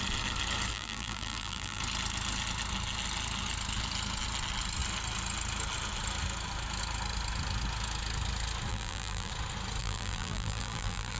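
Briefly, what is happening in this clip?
TAFE 45 DI tractor's diesel engine running steadily while pulling a rotary tiller through dry soil.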